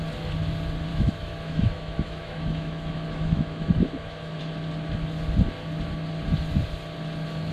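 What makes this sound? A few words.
pump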